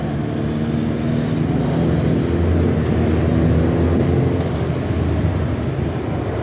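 Police motorcycle engines running as the bikes ride past at low speed, a steady engine drone that is loudest about three to four seconds in, then gives way to general street and traffic noise.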